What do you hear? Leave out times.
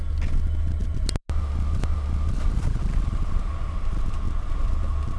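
Cab noise of a large vehicle driving on a wet highway in rain: a loud, steady low rumble of engine and road with a steady whine above it and many faint small ticks.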